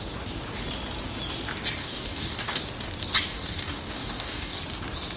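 Steady low background hum with scattered faint clicks and a few short, high chirps.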